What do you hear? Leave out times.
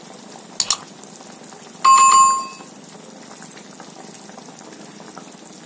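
A pot of kulambu gravy boiling with a steady bubbling.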